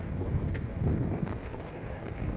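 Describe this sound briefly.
Rumbling, rubbing noise from a handheld camera's microphone as it follows a mountain bike over snow, with many sharp crackles.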